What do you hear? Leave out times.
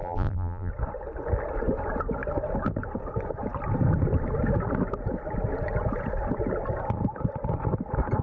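Muffled rush and gurgle of river current heard underwater, with a steady hum and scattered sharp clicks.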